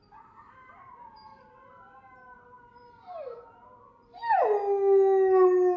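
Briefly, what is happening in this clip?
German Shepherd howling.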